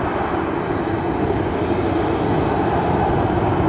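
Boeing 737-800's CFM56-7B turbofan engines running at low taxi thrust, a steady jet rumble and hiss.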